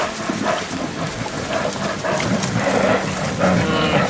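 Brown bears grunting and moaning in low calls, which grow stronger about three seconds in: a male courting a female.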